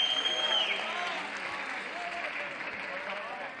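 Audience applauding a graduate crossing the stage, opening with a loud, shrill call held steady for about a second and dropping in pitch as it ends, with scattered shouts in the crowd.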